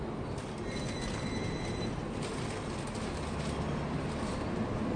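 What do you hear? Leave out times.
Hong Kong double-decker electric tram running on street track: a steady rumble of wheels on the rails with a faint, high, steady wheel squeal.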